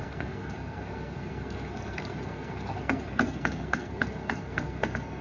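Lentil dal simmering in a steel pot with moringa leaves added, giving a steady bubbling, with a quick run of small pops about halfway through.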